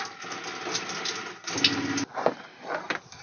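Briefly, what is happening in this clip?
Water running from a handheld shower head and splashing onto a wooden slatted shower floor.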